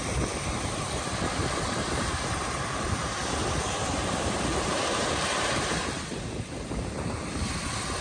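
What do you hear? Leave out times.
Surf washing up the beach, with wind buffeting the microphone.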